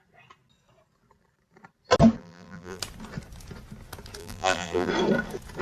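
A short stretch of near silence, then a sharp knock about two seconds in, followed by irregular clattering and light clinks of metal tabletop-fountain parts (square metal trays and the base) being handled and fitted together, busier and louder near the end.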